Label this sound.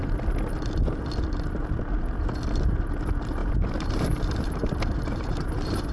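truck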